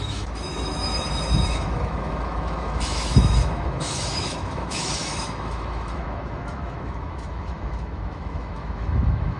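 Yellow rail track-maintenance motor car and wagons shunting slowly, steel wheels squealing against the rails a few times, over a low rumble. Three low clunks, the loudest about three seconds in.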